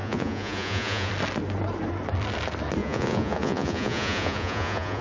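Aerial firework shells bursting in a display: a steady rattle of crackling and popping with many sharp bangs, clustered right at the start and again about a second and a half and three seconds in.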